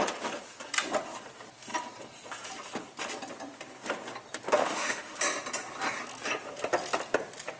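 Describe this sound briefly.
A steel 330 Conibear body-grip trap being forced into a plastic bucket, metal clinking and rattling against the plastic as the bucket flexes and stretches to fit. The sounds are irregular scraping and knocking.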